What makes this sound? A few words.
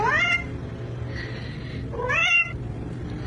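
cat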